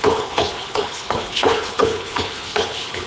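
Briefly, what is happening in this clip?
A paintbrush dabbing and stroking paint onto the wooden side of a stair.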